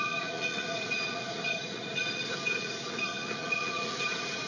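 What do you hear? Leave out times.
Coal-fired narrow-gauge steam locomotive hissing steam.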